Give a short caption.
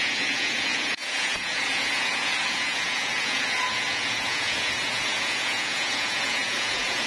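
Sawmill's large vertical band saw running, a steady loud machine noise with a hissing edge.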